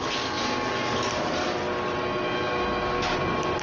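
Montgomery KONE hydraulic elevator car travelling upward: a steady hum with faint even tones, with a few light clicks near the end.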